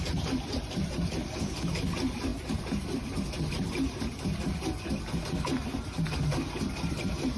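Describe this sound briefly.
Water sloshing and churning around a pedal boat as it moves across the lake, an uneven low rumble of many small splashes.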